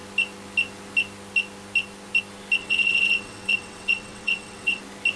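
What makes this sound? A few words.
leak detector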